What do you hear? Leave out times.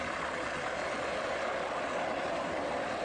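Police MBB Bo 105 helicopter hovering low over the runway: a loud, steady rush of turbine and rotor noise.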